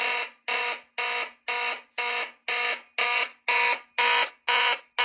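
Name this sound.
fire alarm horn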